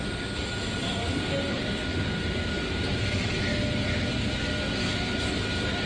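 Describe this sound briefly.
Passenger train rolling slowly along a station platform: a steady, loud low rumble of coaches and wheels, with a faint steady whine over it.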